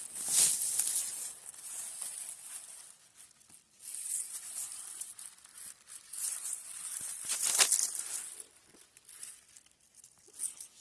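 Rustling and crackling of dry moss, grass and twigs as a hand parts the forest floor and plucks chanterelle mushrooms. The crackles come unevenly, loudest about half a second in and again about seven and a half seconds in.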